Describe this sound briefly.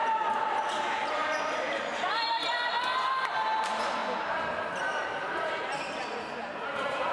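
A handball bouncing repeatedly on an indoor court during play, with voices calling out, all echoing in a large sports hall.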